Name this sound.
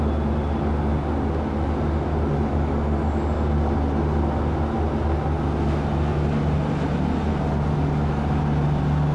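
elevator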